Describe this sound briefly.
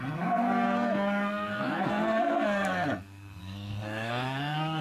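A mob of young Angus steers, about 6 to 9 months old, mooing: many long, overlapping calls that rise and fall in pitch, one after another.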